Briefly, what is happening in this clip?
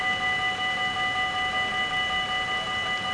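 Dutch level-crossing warning bells ring steadily.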